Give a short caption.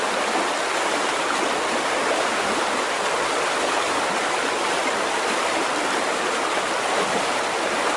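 Small rocky forest stream rushing and splashing over boulders in whitewater rapids, a steady, even rush of water.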